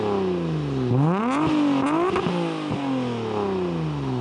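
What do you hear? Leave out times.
Nissan Skyline R34 GT-R's twin-turbo RB26 straight-six, through an HKS exhaust, pulling hard through the gears: the engine note climbs and dips at each upshift.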